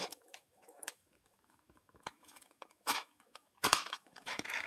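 A thin plastic container being squeezed and flexed by hand while a cable is worked through holes in its side: irregular crackles, clicks and rustles, sparse in the middle and louder in a cluster near the end.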